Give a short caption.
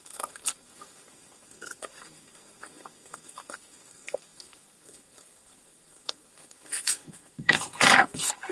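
A sheet of thin patterned paper handled and torn by hand to trim its edge: short, irregular bursts of crackly rustling and ripping.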